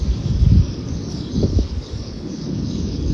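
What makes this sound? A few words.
jet airliner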